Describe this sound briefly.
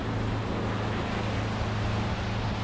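Motorboat engine running at steady cruising speed, a constant low drone, with wind and the rush of water over it.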